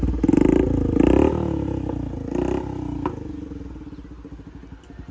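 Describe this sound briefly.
Bajaj Platina's single-cylinder engine running through a newly fitted aftermarket SC Project-style silencer.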